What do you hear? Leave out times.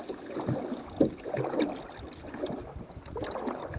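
A canoe being paddled: repeated, uneven paddle splashes, with water gurgling along the hull.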